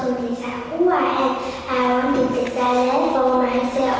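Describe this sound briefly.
Speech only: a young girl reciting in English into a handheld microphone, in phrases with short pauses between them.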